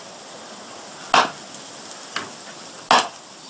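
Axe blows striking wood on a chopping block: two sharp chops nearly two seconds apart, with a lighter knock between them and another chop at the very end.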